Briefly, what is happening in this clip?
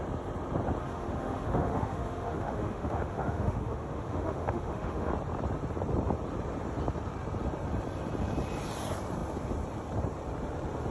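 Wind buffeting the microphone of a moving vehicle, with a steady engine drone underneath.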